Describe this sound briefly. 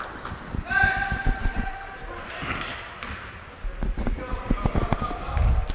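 A basketball bouncing on a hardwood sports-hall floor as it is dribbled from a wheelchair.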